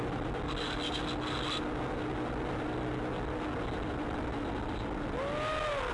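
Loud, steady road and engine noise of a moving vehicle with a steady hum, which stops about five seconds in; a brief rising-then-falling whine follows.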